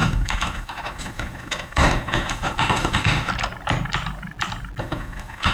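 Computer keyboard typing: a run of faint, irregular key clicks, with one sharper keystroke about one and a half seconds in.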